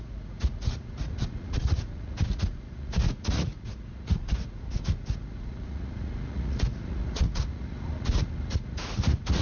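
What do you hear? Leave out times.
Propane flame effects firing fireballs in quick, irregular volleys of sudden blasts.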